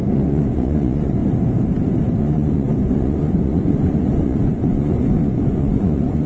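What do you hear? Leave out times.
Inside the cabin of an Airbus A320-family airliner during its takeoff roll and liftoff: the jet engines running at takeoff thrust and the runway rumble blend into a loud, steady, low noise.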